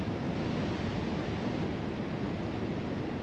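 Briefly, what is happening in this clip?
Wind buffeting the microphone with a gusty low rumble.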